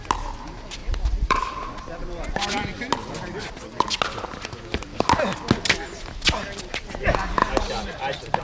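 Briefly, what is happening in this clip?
Pickleball paddles striking a hollow plastic ball.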